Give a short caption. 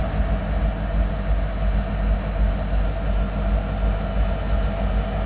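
Several diesel-electric freight locomotives hauling a long freight train, approaching with their engines running: a steady low rumble with high whining tones held throughout.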